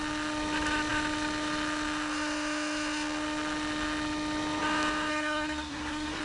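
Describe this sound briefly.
Hawk Sky RC plane's electric motor and propeller giving a steady, unchanging drone, with wind rushing past the onboard camera.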